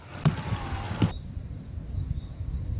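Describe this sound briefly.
Scoped air rifle firing.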